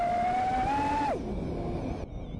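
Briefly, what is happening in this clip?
An FPV miniquad's RCX 2206 2400kv brushless motors and propellers whine in flight, the pitch rising and dipping with the throttle.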